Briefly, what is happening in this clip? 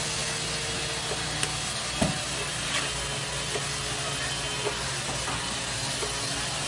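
A steady low machine hum, with a handful of short knocks of a knife and hands on a wooden cutting board as flatfish fillet is sliced into sashimi.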